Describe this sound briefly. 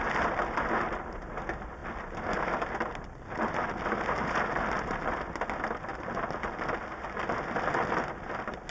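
Hail and heavy rain pelting a stopped car's roof and windshield, heard from inside the car: a dense hiss of rain with many sharp hailstone strikes scattered throughout.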